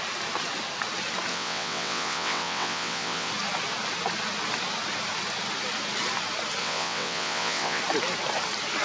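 Steady outdoor background hiss with a few faint, soft ticks and rustles; no calls.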